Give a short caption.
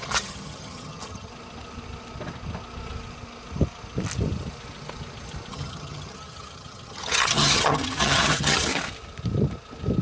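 A car tyre rolling slowly over sealed packets of crackers and crisps, crushing them: the packets crinkle and the snacks inside crunch and crackle in several bursts, with quieter stretches of the tyre rolling over grit in between.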